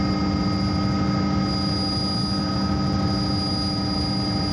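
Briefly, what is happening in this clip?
Helicopter in steady cruise flight heard from inside the cabin: a loud, constant rush of engine and rotor noise with several steady whining tones, one of them high.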